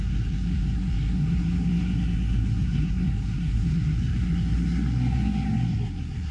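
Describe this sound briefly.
Pickup truck engine running.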